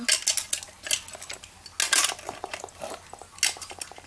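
Toy car hauler and toy cars being handled and knocked together: a string of sharp clicks and clacks, the loudest about two seconds in.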